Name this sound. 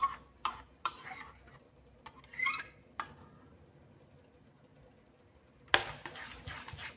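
spoon stirring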